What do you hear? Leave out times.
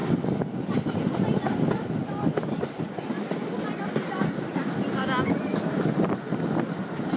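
Heritage railway carriage running along the line, heard at an open window: rushing air and a dense, fast rattle of wheels and coachwork.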